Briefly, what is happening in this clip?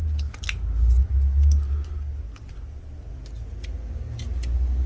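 Scattered sharp clicks and taps of plastic and glass as the Samsung Galaxy A42's new screen assembly and middle frame are handled and pressed together along the edges to seal, over a steady low hum.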